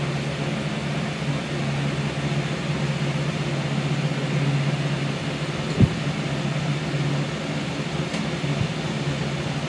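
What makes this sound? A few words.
room hum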